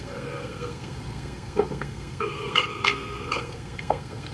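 A person gulping water from a glass mug: a few soft swallowing clicks, spaced irregularly, mostly in the second half.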